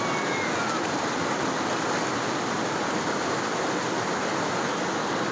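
Shallow rocky river running in white-water rapids, the water rushing steadily over boulders.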